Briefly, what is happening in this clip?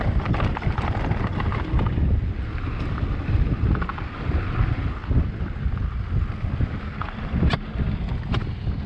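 Mountain bike descending rough, rocky singletrack, heard from a microphone on the bike or rider: heavy wind buffeting on the microphone over the rumble and rattle of the bike, with many short sharp knocks as the wheels hit stones.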